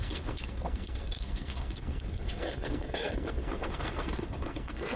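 Close-miked chewing of lettuce: a quick run of small wet clicks and crunches of mouth sounds, with a few louder crunches in the middle.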